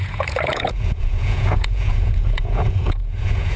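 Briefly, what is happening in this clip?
Wind buffeting a camera microphone mounted on a windsurf rig, over the rush and hiss of water as the board speeds across choppy water.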